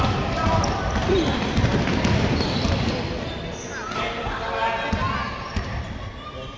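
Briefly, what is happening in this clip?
Basketball bouncing on a sports-hall floor during live play, with players' voices calling out over it.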